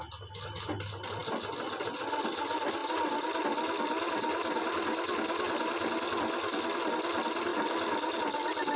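USHA sewing machine running in one long stitching run as a folded half-inch hem is sewn along a blouse panel's edge: a rapid, even needle rhythm that speeds up over the first second or two, holds steady, and slows just before the end.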